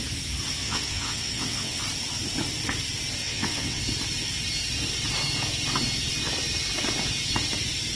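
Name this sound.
background hiss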